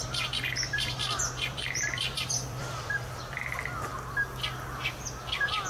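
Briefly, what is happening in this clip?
Ruddy-breasted crake calling.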